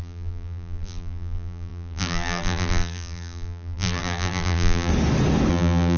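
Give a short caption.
Jeep TJ's 4.0-litre inline-six being started.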